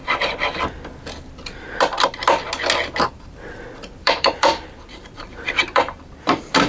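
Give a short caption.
Hand screwdriver driving screws into the metal turntable plate of a tennis stringing machine: irregular metal clicks and short scraping turns.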